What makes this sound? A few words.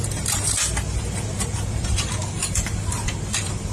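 plastic tapping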